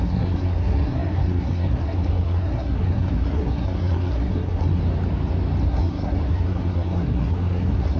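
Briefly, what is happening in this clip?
A steady low engine drone with no change in pitch or level.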